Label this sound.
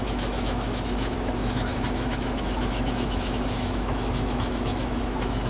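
pencil on paper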